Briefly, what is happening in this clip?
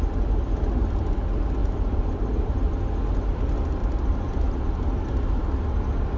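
Steady low rumble of a van driving, engine and road noise heard from inside the cabin.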